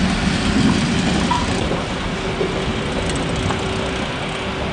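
Steady hum and rushing noise of an indoor velodrome hall, with one faint steady tone throughout.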